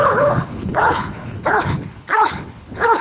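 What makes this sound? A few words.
dog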